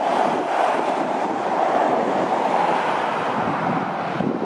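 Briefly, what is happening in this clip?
Road trains passing on a highway.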